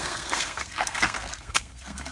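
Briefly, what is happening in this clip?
Hands splashing and sloshing in shallow muddy ditch water in irregular bursts, with sharp splatters and trickling, as fish are groped for by hand in the mud.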